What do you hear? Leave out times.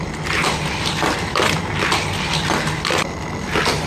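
Die-cast toy cars clattering around a Hot Wheels motorized loop track.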